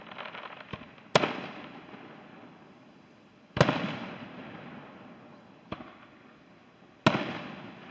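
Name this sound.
fireworks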